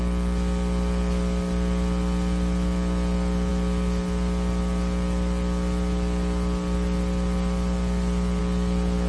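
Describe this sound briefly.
Steady electrical mains hum, a buzz made of many evenly spaced tones.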